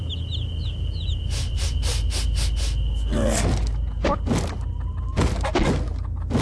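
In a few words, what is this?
knocks and hens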